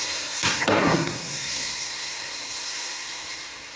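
Dosa batter sizzling as it is poured onto a hot griddle (tawa) and spread with a ladle, the hiss slowly fading. Two sharp knocks of the ladle on the pan just before a second in, the second the louder.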